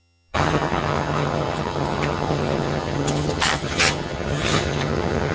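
Caster board's polyurethane wheels rolling on a concrete path, heard as a steady rumble mixed with wind on the microphone, starting abruptly under half a second in. About three and a half seconds in come two sharp clacks less than half a second apart, the board hitting the pavement during the shove-it.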